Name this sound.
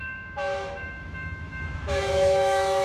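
train horn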